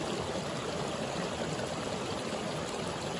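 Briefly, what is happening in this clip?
Shallow stream running over rocks and stones: a steady rush of flowing water.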